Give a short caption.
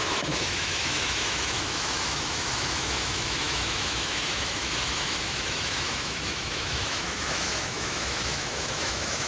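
Garden hose spray nozzle showering water onto plants, heard as an even hiss of spray on leaves.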